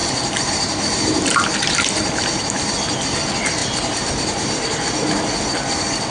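Wet hands rubbing soap into lather over a glass bowl, with water splashing and dripping. A brief flurry of splashes comes about one to one and a half seconds in. A steady faint hiss runs underneath.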